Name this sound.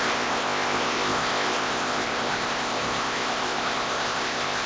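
rain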